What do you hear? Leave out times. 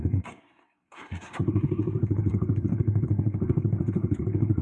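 Honda Supra GTR 150's single-cylinder engine running as the motorcycle rides along the road, heard close up from the handlebars.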